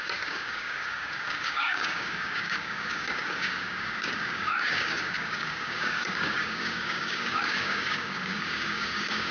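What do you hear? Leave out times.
Tennis rally on a clay court.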